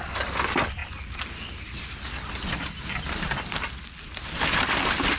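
Footsteps crunching and crackling through dry fallen leaves and twigs, with the loudest run of crunches about five seconds in.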